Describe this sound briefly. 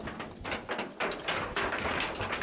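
Dense, irregular rustling and knocking with no steady tone.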